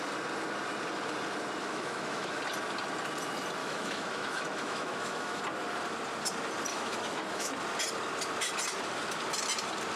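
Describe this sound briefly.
Link-Belt LS-2800 tracked excavator's diesel engine running steadily under hydraulic load as the machine travels and works its bucket.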